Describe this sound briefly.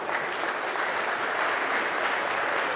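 A crowd applauding: a dense, steady patter of many hands clapping.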